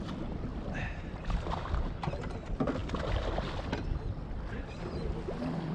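Wind on the microphone and water sounds aboard a small open boat at sea, with a few sharp knocks between about one and two and a half seconds in.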